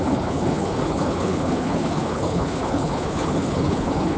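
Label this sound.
jet airliner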